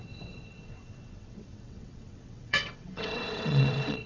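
A landline telephone rings once, a ring of about a second, coming a little under three seconds in. It follows a sharp knock.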